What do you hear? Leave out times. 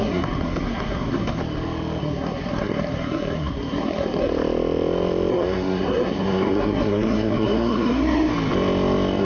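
Yamaha YZ dirt bike engine running while being ridden.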